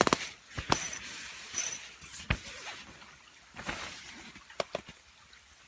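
Rustling and a scattering of sharp clicks and knocks, with a cluster of quick clicks right at the start and single knocks every second or so after: handling and movement noise from someone moving about.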